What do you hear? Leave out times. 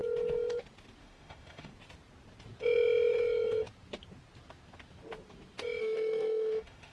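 Ringback tone of an outgoing phone call, heard through a smartphone's speaker.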